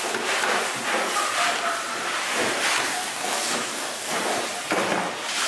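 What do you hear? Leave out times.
Food-stall kitchen work: irregular knocks and clatter through the whole stretch, with faint voices in the background.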